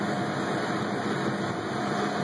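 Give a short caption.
Automatic car wash running.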